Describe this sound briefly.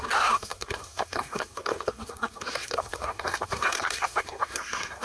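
Hens, several of them naked-necks, clucking while pecking food off a plastic lid, beaks tapping the plastic in quick, irregular clicks.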